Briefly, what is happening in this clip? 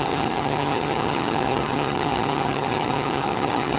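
Miniature model thresher running steadily: its small motor, belts and pulleys whir at an even pitch and level.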